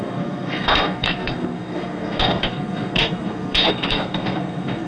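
Submarine torpedo-reload gear being worked by hand: irregular sharp metallic clanks and knocks, about eight in five seconds, over a steady machinery hum.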